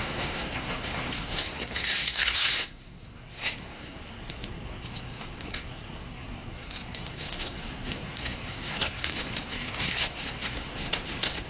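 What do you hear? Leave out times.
Electric angle grinder fitted with a sanding disc, clamped in a vise.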